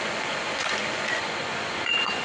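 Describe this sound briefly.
Hand tools and steel engine parts clinking and knocking as a diesel engine is put back together: scattered short, sharp metal clinks, a few of them loud, one with a brief ring, over a steady background hiss.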